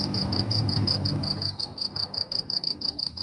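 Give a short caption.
A cricket chirping in a high, shrill trill of rapid even pulses.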